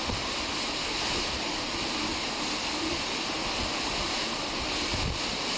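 Strong gusty wind rushing steadily, buffeting the microphone with uneven low rumbles.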